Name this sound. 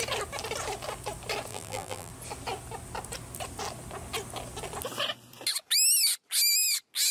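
animal call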